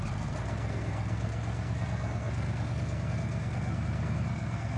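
Off-road trial car's engine running steadily at low revs, with no revving, while the car crawls tilted across a steep rocky slope.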